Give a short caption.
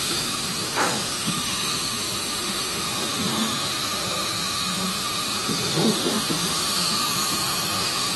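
Steady hiss of a dental suction line running, with a few faint clicks of instruments being handled.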